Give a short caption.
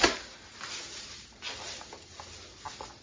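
Plastic grocery bags rustling as packaged food is taken out and handled, with a few sharp knocks and thunks at irregular intervals as items are set down.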